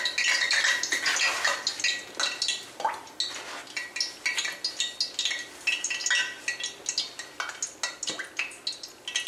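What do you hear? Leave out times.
Flour-coated chicken frying in hot shortening in a cast iron skillet: the fat crackles and pops.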